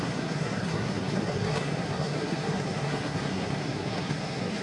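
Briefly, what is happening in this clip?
Small engine of a miniature diesel-outline ride-on locomotive running as the train draws near and passes, growing steadily louder.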